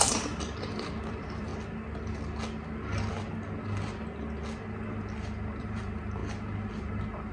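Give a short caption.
Close-up eating sounds of a crisp pani puri filled with pani.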